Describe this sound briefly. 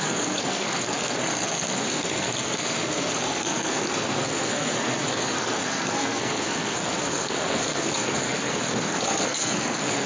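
Steady rain falling and splashing on wet ground and puddles, an even continuous hiss.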